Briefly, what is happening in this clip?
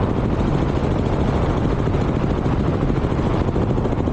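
Helicopter in flight: loud, steady rotor and engine noise, picked up by a camera mounted outside the aircraft.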